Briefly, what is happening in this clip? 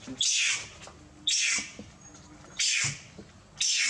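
Young long-tailed macaque screaming in pain as its wound is cleaned.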